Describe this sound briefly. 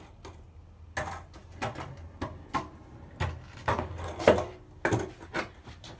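A cardboard shipping box being grabbed, ripped open and rummaged through.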